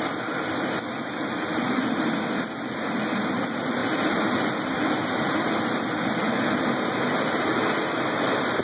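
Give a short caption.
Heavy rain pouring down in strong, gusting storm wind: a steady rushing hiss whose loudness rises and falls, with a few sudden brief dips.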